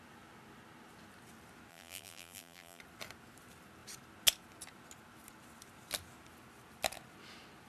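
Scattered small clicks and taps of tools, screws and parts being handled on a repair bench during MacBook Air disassembly. The loudest sharp knocks come about four and a half seconds in and again near six and seven seconds.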